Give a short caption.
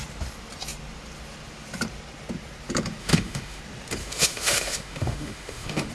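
Irregular clicks, snaps and light rattles of hard plastic trim and small metal parts being handled, as the shift boot and its chrome-trimmed plastic surround are worked around a Chevrolet Trax gear lever. A steady low hum runs underneath.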